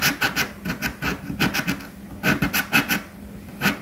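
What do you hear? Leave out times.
A coin scratching the silver coating off a scratch-off lottery ticket in rapid back-and-forth strokes. It comes in several short bursts with brief pauses between them.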